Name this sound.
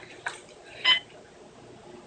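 dog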